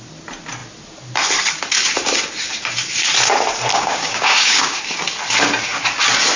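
Cardboard drone box's white insert tray being gripped and worked out of the box. A busy run of scraping, rubbing and light knocks starts about a second in.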